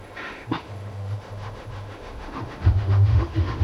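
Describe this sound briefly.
Hand rubbing a cloth back and forth on the painted steel trunk lid of a Mercedes W203, wiping off the adhesive residue left where the badge letters were removed.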